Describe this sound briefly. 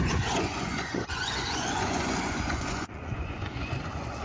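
Traxxas Slash 4x4 VXL RC car running flat out on its brushless motor, tyres crunching on gravel as it speeds away.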